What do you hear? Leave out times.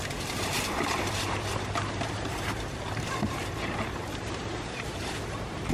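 Woven bamboo tray handled over dry leaves: light rustling and scraping with a few sharp knocks, over a steady low hum.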